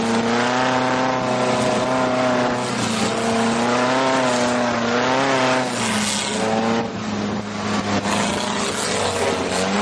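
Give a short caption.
Dune buggy engine running hard over sand dunes.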